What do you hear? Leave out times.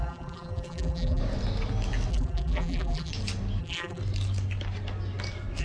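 Scattered small clicks and crackles of fruit being peeled and chewed, as a baby monkey eats lychees and longans, over a steady low hum.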